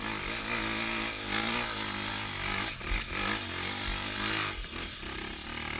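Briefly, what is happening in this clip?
Trail motorcycle with a Honda Tornado single-cylinder four-stroke engine, running under load and revving up and down as it climbs a steep dirt trail.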